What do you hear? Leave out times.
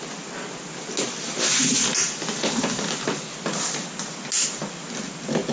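Avid Carp Quick Up Session Organiser, a hard-sided folding tackle case, being handled and folded down: scattered sharp clicks and knocks from its hinged panels and catches.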